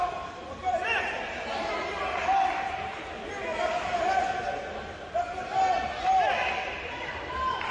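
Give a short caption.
Voices calling out and shouting continuously around a boxing ring, mixed with dull thuds of gloved punches and boxers' feet on the ring canvas.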